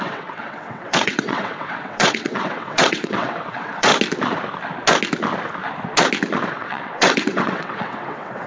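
Rifle fired shot by shot, eight sharp cracks about a second apart.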